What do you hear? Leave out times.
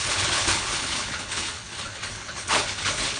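Greaseproof paper being pulled off, torn and crinkled to fit a frying pan.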